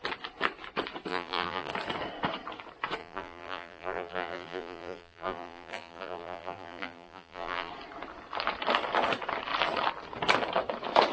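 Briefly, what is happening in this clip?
Clear plastic sheeting crinkling and rustling under gloved hands as they press and smooth a resin-soaked pipe liner, with many small irregular crackles and clicks.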